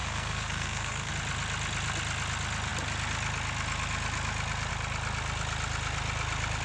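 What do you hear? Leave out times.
Massey Ferguson tractor engine running steadily while pulling a seed drill over tilled ground. It grows louder as it comes closer.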